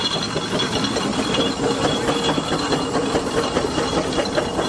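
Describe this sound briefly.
Burrell steam traction engine working hard under heavy load: a rapid, even beat of exhaust chuffs with hissing steam.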